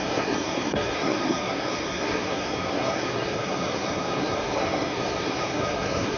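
Steady electrical hum with hiss, with one sharp click about a second in.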